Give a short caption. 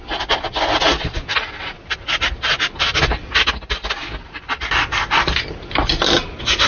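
Hobby knife cutting through an EPP foam glider fuselage: many short, irregular scraping strokes, mixed with the rubbing of hands handling the foam.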